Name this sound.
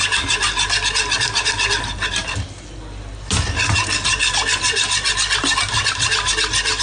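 whisk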